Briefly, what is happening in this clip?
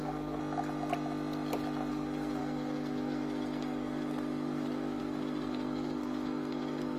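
Nespresso capsule coffee machine brewing a lungo.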